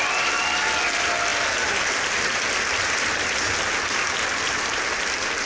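Crowd applause, many hands clapping, with a few pitched cheers in the first second; it slowly fades.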